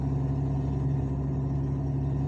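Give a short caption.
Truck diesel engine running steadily, its exhaust escaping loudly through a burst flexible exhaust pipe section, so it sounds nearly straight-piped.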